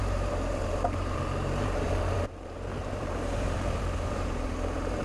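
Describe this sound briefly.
BMW R1250 GS Adventure's boxer-twin engine running under way.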